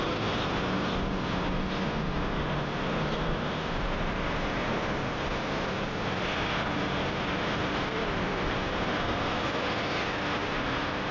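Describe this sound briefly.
Outboard motor of a center-console boat running steadily as the boat cruises past, with the rush of water and wake along the hull.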